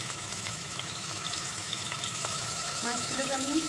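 Turmeric-rubbed rohu fish pieces frying in hot mustard oil in a kadai: a steady sizzle with fine crackles, growing slightly louder.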